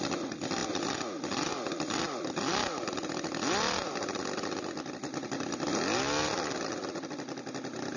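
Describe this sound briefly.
Home-built 57 cc six-cylinder boxer model engine running and blipped by hand at the carburettor.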